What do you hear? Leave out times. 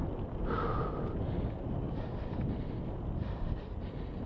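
Wind buffeting the microphone of a camera on a mountain bike riding fast, over the steady rumble of knobby tyres rolling on a dirt trail.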